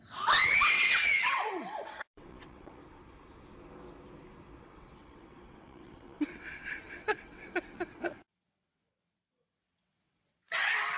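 Children screaming loudly for about a second and a half, shrill and rising and falling in pitch. This is followed by quieter background noise with a few sharp clicks, a short silence, and another loud burst of sound near the end.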